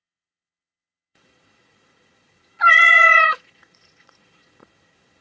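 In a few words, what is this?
cat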